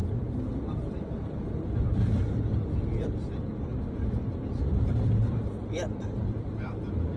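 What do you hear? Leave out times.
Car interior road and engine noise heard from the back seat while driving: a steady low drone with a few light knocks and clicks.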